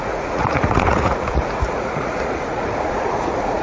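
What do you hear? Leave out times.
Steady rushing of a shallow river riffle.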